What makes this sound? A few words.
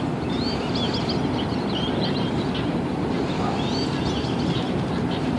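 bird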